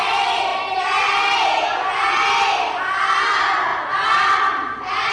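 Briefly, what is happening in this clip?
A classroom of children chanting a lesson together in unison, loud and without a break.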